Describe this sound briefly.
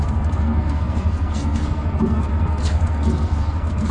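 Electrical tape being pulled off the roll and wound around a wiring harness: irregular small scratchy crackles and rustles, over a steady low hum.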